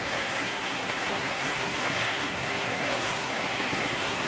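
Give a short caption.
Double-stack intermodal freight train's well cars rolling steadily past: a continuous rumble of steel wheels on rail with clickety-clack over the rail joints.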